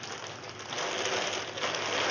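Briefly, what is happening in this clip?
Clear plastic wrapping rustling and crinkling in several spells as a pistol is drawn out of its bag and handled.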